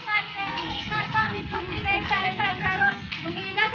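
Several children's high-pitched voices calling and chattering over one another as they play.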